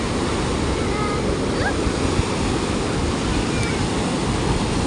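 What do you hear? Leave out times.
Sea surf breaking and washing up a sandy beach as a steady rushing noise.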